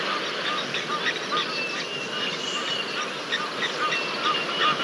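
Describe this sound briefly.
African wild dogs (painted wolves) twittering and squeaking over a kill.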